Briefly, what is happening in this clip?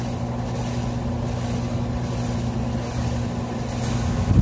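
Steady low mechanical hum.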